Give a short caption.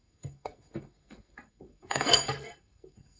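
2 mm brass wire and a metal ring mandrel clinking, rattling and scraping together as they are handled. There are several clusters of sharp clicks.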